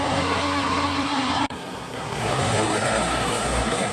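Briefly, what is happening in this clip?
Heavy off-road trial trucks' diesel engines revving and labouring, rising and falling in pitch as they crawl over steep mud.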